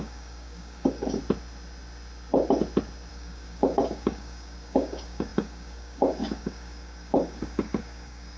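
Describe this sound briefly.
A kitchen knife chopping on a plastic cutting board, cutting cooked duck meat.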